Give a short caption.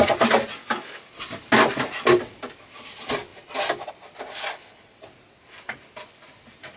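Irregular knocks, scrapes and rustles from hands-on handling of objects, coming in short clusters with brief quiet gaps.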